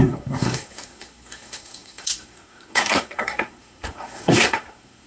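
Scotch ATG 700 adhesive transfer tape gun pressed and run along the edge of a card panel, giving a handful of sharp plastic clicks and knocks, the loudest about four and a half seconds in.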